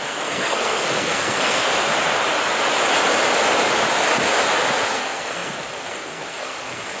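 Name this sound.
ocean waves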